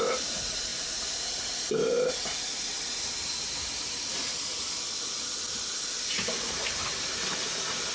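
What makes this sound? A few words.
water tap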